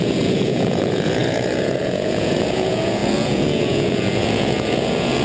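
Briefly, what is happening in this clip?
A 140 cc single-cylinder four-stroke pit bike engine being raced hard. Its pitch rises and falls over and over as it accelerates out of corners, shifts and backs off for the next bend.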